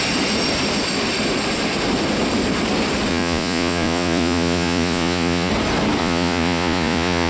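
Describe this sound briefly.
Triple Crown RoadRailer trailers riding on rail bogies rolling past in a steady stream, the wheels running on the rails with a continuous rumble and clatter, and faint high wheel squeal at times from the tight curve.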